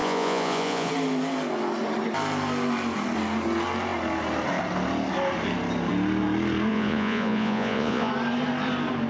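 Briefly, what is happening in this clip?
Limited sprint car's V8 engine running at racing speed around a dirt oval. Its pitch sags and climbs again several times with the throttle, easing into the turns and opening up down the straights.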